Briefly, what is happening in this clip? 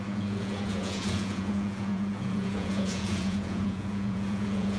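Fully automatic weighing and packing machine (AC 10 multihead weigher with bagger) running.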